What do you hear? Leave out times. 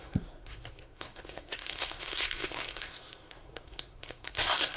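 Trading-card pack wrappers crinkling and tearing as packs are ripped open and handled by hand, in irregular bursts.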